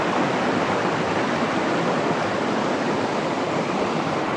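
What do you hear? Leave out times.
Fast, shallow mountain stream rushing over rocks: a steady, unbroken rush of water.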